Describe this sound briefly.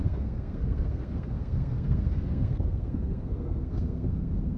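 Wind buffeting a boat-mounted camera's microphone, a loud, steady low rumble.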